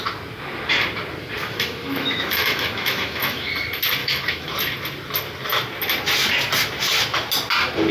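Metal clicks, taps and scrapes of a screwdriver and loose parts as a rolling steel door motor is taken apart, with one sharp, loud click about seven and a half seconds in.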